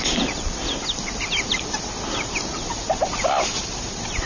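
Bantam chickens faintly peeping and clucking: many short high peeps throughout, and a few lower clucks about three seconds in.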